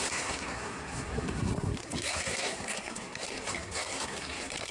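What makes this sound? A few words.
cat food bag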